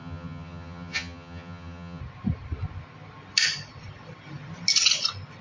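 Old copper winding wire being pulled and cut out of a monoblock pump motor's stator with pliers: metallic clinks and handling knocks, with a few short scratchy rasps. The loudest rasp comes about four and a half seconds in.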